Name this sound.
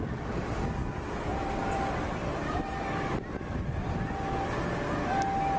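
crossing alarm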